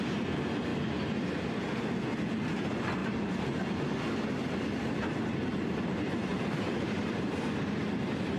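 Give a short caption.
Empty VHAF grain hopper wagons rolling past on steel wheels: a steady rumble and rattle, with irregular clicks as the wheels pass over rail joints.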